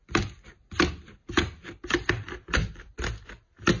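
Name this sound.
slime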